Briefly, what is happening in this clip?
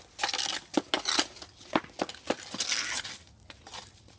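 Hockey stick blade clacking against a ball hockey ball and scraping on concrete during stickhandling: a rapid, irregular run of sharp taps broken by several longer scrapes.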